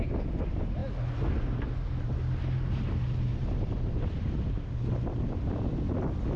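Heavy wind buffeting the microphone on a fishing boat under way, over the steady low drone of the boat's engine and the wash of rough water.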